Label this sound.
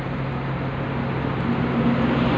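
machine hum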